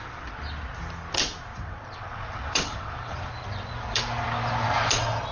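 Four sharp plastic clicks, roughly a second or so apart, as a 3D-printed PLA interlock plate with brass pins is pressed and wiggled onto the handles of two circuit breakers.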